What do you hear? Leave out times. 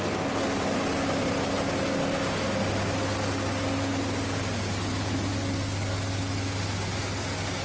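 Steady machine drone close beside a parked Boeing C-17A Globemaster III.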